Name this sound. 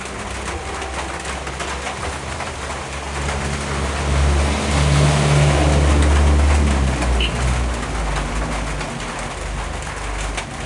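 dove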